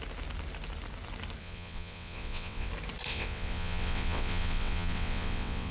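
Egg noodles cooking in a pan over a stove burner: a steady low burner rumble under light crackling and the clicks and scrapes of a utensil stirring, with one sharp click a little past halfway and a louder stretch of crackle after it.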